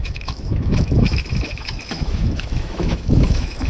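Wind buffeting the microphone in uneven gusts, with scattered light ticks from a spinning reel being cranked in.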